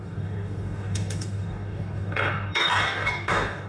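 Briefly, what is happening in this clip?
Metal ladle scraping and clinking in a wok of fried rice as it is scooped out onto a plate.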